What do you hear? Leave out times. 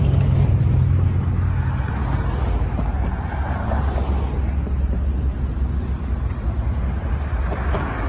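Road traffic: cars driving past on the overpass road alongside.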